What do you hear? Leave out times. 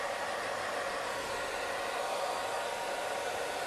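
Hair dryer running with a steady rush of air and a motor whine.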